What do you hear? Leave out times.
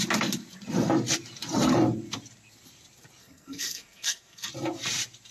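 A thick coiled rope being dragged off a tractor's footplate, with irregular rustling and knocks as it scrapes and bumps against the metal.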